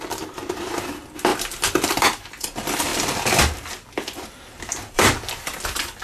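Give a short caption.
Cardboard parcel being opened by hand: eBay-printed plastic packing tape ripped and peeled off and the box flaps pulled open, in scattered rips, scrapes and crinkles.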